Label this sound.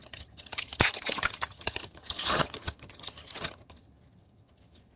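card pack wrapper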